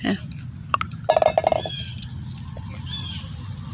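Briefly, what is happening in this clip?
Metal pruning shears clicking and clattering among jujube branches.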